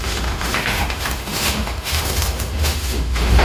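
Footsteps on a gritty, debris-strewn concrete floor and up bare concrete stairs, irregular steps about two or three a second.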